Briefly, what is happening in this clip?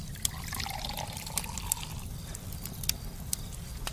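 A wooden match burning as a cigar is lit: scattered sharp crackles over a steady low rumble.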